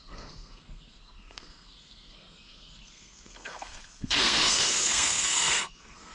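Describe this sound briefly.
Small birds chirping now and then over a faint outdoor background, with a couple of sharp clicks.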